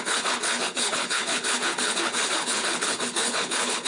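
Small hand saw cutting through the thin sheet metal of a dome to free a panel, in fast, even back-and-forth strokes, about six a second.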